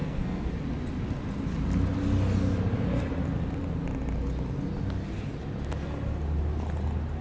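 Ginger kitten purring close up while being stroked: a low, pulsing rumble that swells about one and a half seconds in and fades near the end.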